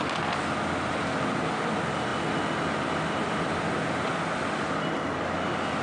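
Steady background noise, an even constant hiss, with a few light clicks in the first half second.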